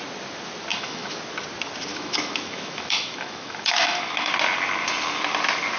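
Motorized plastic rotary display turntable: a few light clicks as a hand works at its base, a sharp click about three and a half seconds in, then the motor turning the stand with a faint steady tone and irregular clicking and crackling from its plastic gearwheel.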